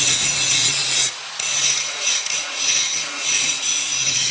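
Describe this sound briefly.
Makita 4.5-inch angle grinder grinding the rough jigsaw-cut edges of a quarter-inch silicon bronze plate, in uneven passes that rise and fall.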